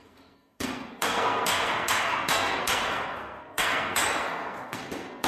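Panel-beating hammer striking a bare-metal car bonnet against a dolly held underneath: about a dozen sharp, ringing blows at roughly two to three a second, with a short pause past the middle. The blows knock down the high spots along a weld, relieving the stress that the weld's shrinkage has left in the panel.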